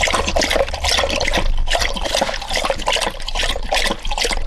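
Weimaraner lapping water from a plastic bucket: a fast, steady run of wet laps.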